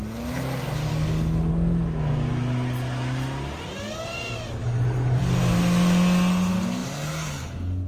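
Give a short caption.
Skoda Fabia's engine revving again and again, rising and falling, as its front wheel spins in deep mud with the car stuck. The sound cuts off abruptly a few times.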